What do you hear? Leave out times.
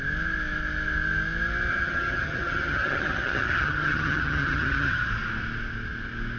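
Turbocharged Ski-Doo snowmobile engine under way, revving up and falling back in repeated surges, with a steady high whine throughout.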